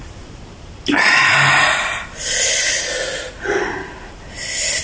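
A person eating, breathing sharply through the mouth: a loud breathy gasp about a second in, then three shorter hissing breaths, the air sucked in and puffed out against the heat of a spicy chili seafood dipping sauce.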